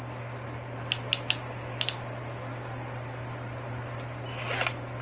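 Five sharp plastic clicks in quick succession as the controls of an Ingco 12V cordless drill are worked by hand, then a brief scrape near the end, over a steady low hum.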